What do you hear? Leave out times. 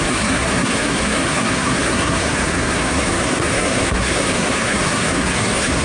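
Steady rush of water pouring over shallow weirs and a small waterfall.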